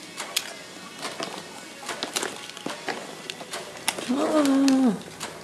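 Small scattered clicks and light rustling of jewelry and its packaging being handled and sorted through, then a woman's drawn-out 'oh' near the end.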